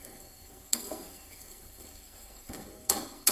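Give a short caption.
Chicken pieces in a thick sauce sizzling in a wok while a utensil stirs them, scraping and knocking against the pan in irregular strokes.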